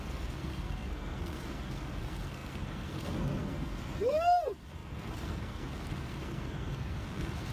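Inside a moving car on a rain-soaked road: steady tyre and road noise with engine hum. About halfway through there is one short squeal that rises and falls in pitch.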